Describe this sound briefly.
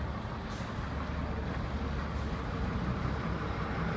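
Fire engine's engine running at low speed, a steady low rumble, as the truck slowly backs into the station bay.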